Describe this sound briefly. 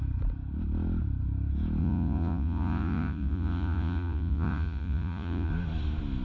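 Yamaha YZ250F motocross bike's four-stroke single-cylinder engine revving hard, its pitch climbing and dropping again and again as the throttle is opened and closed.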